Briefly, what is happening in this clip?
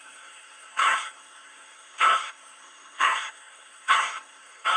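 Model steam locomotive sound decoder playing the exhaust beat of a Manning Wardle 2-6-2T through the model's small speaker as it pulls away: six steam chuffs that come closer together as the engine accelerates, over a steady faint hiss.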